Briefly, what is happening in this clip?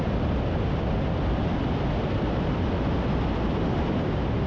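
Freefall wind rushing over a skydiver's helmet-mounted camera microphone: a loud, steady roar.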